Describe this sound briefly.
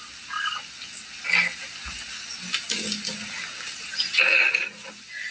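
Hissy room noise from a meeting-hall recording: a steady hiss with scattered clicks, knocks and rustles and faint murmuring.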